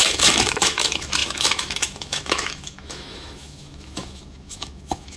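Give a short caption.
Panini sticker packet being torn open and its wrapper crinkled.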